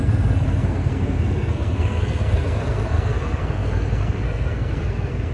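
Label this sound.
background rumble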